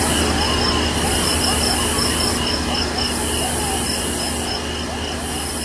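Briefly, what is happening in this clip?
Evening chorus of night insects.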